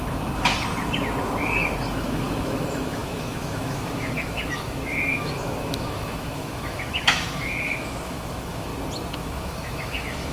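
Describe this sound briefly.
Low rumble of a Boeing 737-200's Pratt & Whitney JT8D turbofans, fading as the jet draws away.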